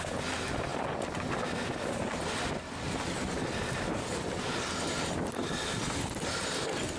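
Wooden schooner under way: a steady low rumble with irregular rattling and clattering over it, and wind buffeting the microphone.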